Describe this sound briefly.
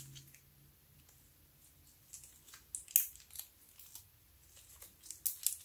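Slime being kneaded, squeezed and stretched by hand, giving irregular wet crackles and small pops, a few of them louder than the rest.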